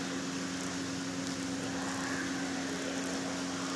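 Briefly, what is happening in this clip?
A steady low hum with two constant tones over an even background hiss.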